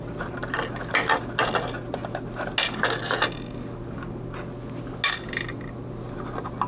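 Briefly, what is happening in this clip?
Small screws being taken out of a multimeter's case and set down on a wooden workbench, with handling of the meter and its case: scattered sharp clicks and clinks, bunched together later on.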